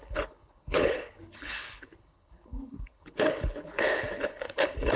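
Hard plastic tool cases being set down and shifted on a tool cart: several sharp knocks and clacks, with a short scrape between the first two.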